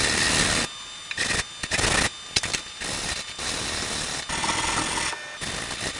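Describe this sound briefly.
Sheets of sandpaper being handled and rubbed by hand against a block, an irregular run of rustling, scraping bursts with short pauses between them.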